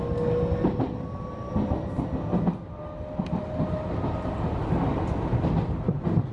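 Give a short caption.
Enshu Railway 2000 series electric train running, heard from just behind the cab's front window.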